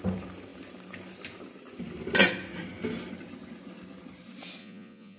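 Metal cooking pots clanking on a gas stove, with a few knocks and one sharp, loud clink about two and a half seconds in, over water simmering in a stainless steel pot.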